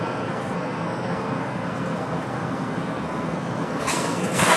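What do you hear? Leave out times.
CSX freight diesel locomotives running.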